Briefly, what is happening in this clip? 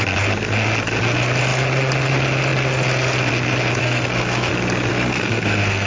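Moped scooter engine running under way, its hum rising and falling in pitch several times as the throttle is opened and eased off, over steady rushing wind and road noise.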